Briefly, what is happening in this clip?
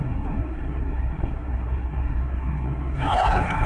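Steady cabin and road rumble inside a moving car.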